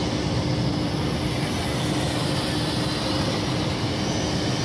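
Kai Deng K-60 X-Fighter toy quadcopter's motors and propellers humming at one steady pitch as it flies, over a steady hiss.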